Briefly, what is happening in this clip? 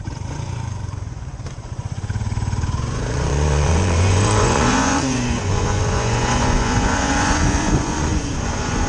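Yamaha motorcycle engine pulling away and shifting up through the gears.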